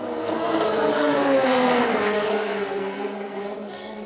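A MotoGP racing motorcycle passes at speed on the track. Its engine note grows louder and rises to a peak in the middle, then drops in pitch and fades as it goes by.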